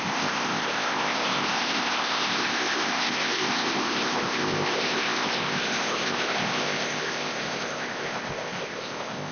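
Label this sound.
stream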